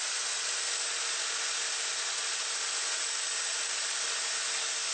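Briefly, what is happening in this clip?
Bench-mounted electric drill running a wire wheel brush, with a steel spanner held against it to wire-brush it clean: a steady motor whine under the hiss of the wire bristles scraping the metal. The motor's pitch sags slightly at times.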